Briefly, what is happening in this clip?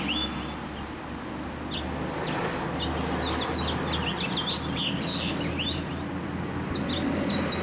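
Male house finch singing: several long phrases of quick, warbled, sliding notes, a few ending in a higher rising note.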